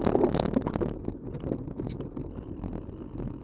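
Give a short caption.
Rocky Mountain Element 930 mountain bike rolling down a dirt trail, picked up by a camera strapped to the bike: a constant rumble of tyres and rattle of the frame, with frequent sharp knocks and clatter over bumps.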